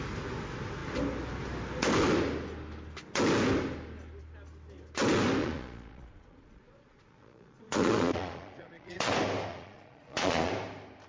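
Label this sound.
gunshot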